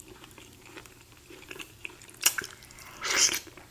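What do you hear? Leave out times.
Close-up wet mouth sounds of eating creamy fettuccine alfredo: chewing, lip smacks and slurping of noodles, as scattered short clicks with a few louder wet slurps.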